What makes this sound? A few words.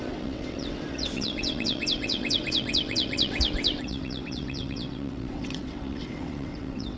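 bird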